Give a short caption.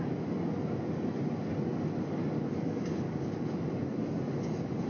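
Steady rumble of airflow and engine noise inside an Airbus A320 cabin descending on approach, with a few faint brief clicks over it.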